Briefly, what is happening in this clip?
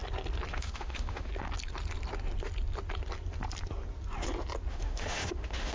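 Close-miked eating: wet chewing and crunching with many irregular small clicks, and a spoon scraping against the bowl, over a steady low hum.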